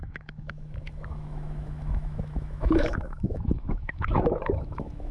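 Water gurgling and splashing around a camera held at and just under the surface, with two louder splashy bursts about three and four and a half seconds in. A low steady hum runs underneath.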